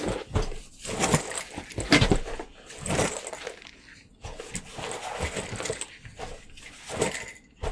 me pulling things out of a large backpack repeatedly to simulate removing some sort of item from a cloth container. recorded at my desk.